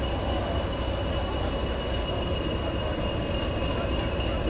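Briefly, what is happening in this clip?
English Electric Class 20 diesel locomotive's eight-cylinder 8SVT engine idling while the loco stands at a platform: a steady, loud low rumble with a constant high whine over it.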